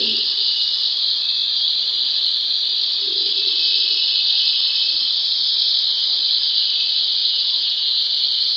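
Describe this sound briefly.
Cauliflower, potato and tomato pieces sizzling steadily in a hot pan.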